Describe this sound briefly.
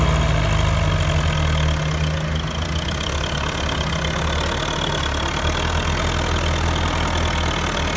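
Belarus MTZ 820 tractor's four-cylinder diesel engine running under heavy load, blowing black smoke, while hauling a Kubota DC-105X combine harvester out of deep mud, with the combine's diesel also running.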